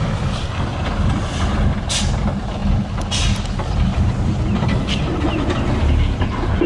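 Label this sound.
truck engine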